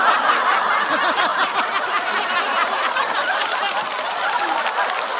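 A large studio audience laughing and clapping together without a break, in reaction to a joke.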